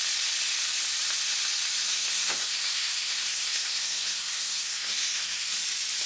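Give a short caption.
Pre-cooked sausage patties frying in a small pan of hot butter and oil. The first stretch is quieter, with light clicks and a couple of low knocks.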